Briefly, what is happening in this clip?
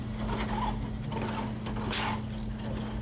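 Spring Flamingo bipedal walking robot stepping.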